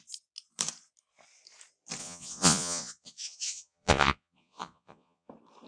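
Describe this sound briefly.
Cardboard parcel being cut and torn open with a snap-off utility knife: irregular crackling, crunching and tearing of packing tape and cardboard in scattered bursts.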